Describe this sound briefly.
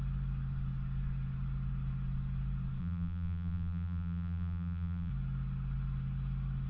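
Ford 460 big-block V8 (7.5-litre) pickup engine pulling at a steady cruise under a towing load of about 9,000 lb, heard inside the cab. It is a steady low drone at one unchanging pitch, with road rumble beneath.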